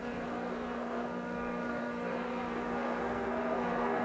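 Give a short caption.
Arena crowd noise under a steady electrical mains hum from an old broadcast recording, slowly growing louder.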